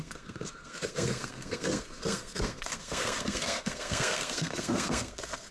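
Cardboard box being slit open with a pocketknife and its flaps pulled back: irregular rustling and scraping of cardboard with light knocks.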